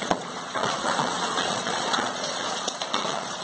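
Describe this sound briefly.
Hail and heavy rain pelting down: a steady hiss dotted with frequent sharp clicks of hailstones striking.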